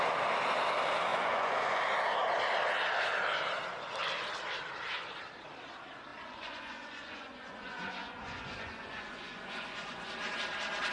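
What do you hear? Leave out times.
Simjet 2250 model gas turbine of a Boomerang Elan RC jet in flight: a steady jet whine and rush with a high whistle.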